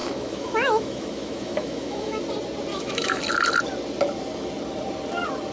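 Liquid poured into a cut-glass tumbler, with a cluster of sharp clinks and splashes about three to three and a half seconds in. Faint voices run underneath, and a short warbling call comes about half a second in.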